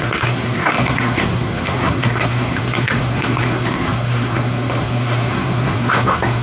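A cat biting and chewing into a dead gopher: irregular soft crunches and tooth clicks, in uneven clusters, over a steady low hum.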